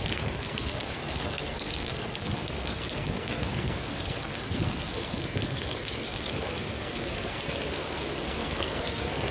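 Heavy rain falling on wet stone paving: a steady hiss of rain with many separate small drop splashes.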